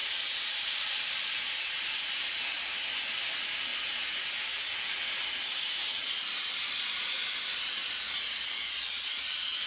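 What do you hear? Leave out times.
Gas torch flame hissing steadily while it heats a flat metal bar.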